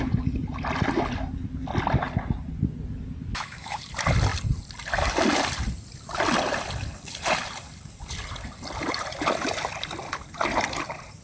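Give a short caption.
Shallow muddy water splashing and sloshing in irregular bursts as a woven bamboo fishing basket is scooped through it and lifted out, with water trickling as it drains from the basket.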